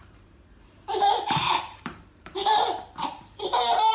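A baby laughing in three bursts, each about a second long, the first starting about a second in.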